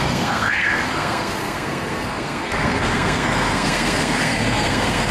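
Steady traffic noise from a busy street, with a short rising tone about half a second in.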